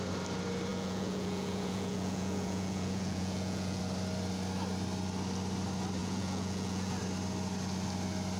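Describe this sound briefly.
Concrete mixer truck's diesel engine running steadily with an even low drone while the truck discharges concrete down its chute.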